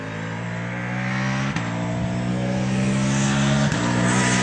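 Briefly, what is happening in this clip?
V8 Supercar racing cars at full throttle.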